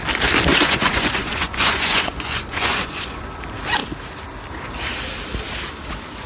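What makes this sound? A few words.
vehicle cover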